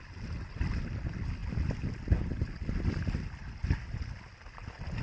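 Water running through an opening in a mud field channel, with wind buffeting the microphone in uneven low rumbles that rise and fall.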